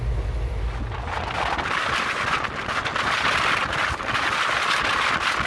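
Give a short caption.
Express passenger train running, heard from the coach: a loud, steady rush of wheels on rails and wind.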